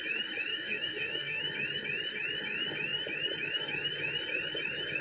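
A Tadano ATF 160 all-terrain crane's warning alarm sounding as the crane moves: a rapid, even string of rising chirps, about three and a half a second, over the rumble of its engine.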